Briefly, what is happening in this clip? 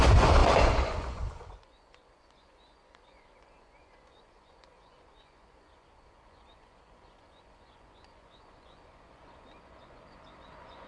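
Passenger coaches of a locomotive-hauled train passing close at speed, wheels clattering over the rail joints.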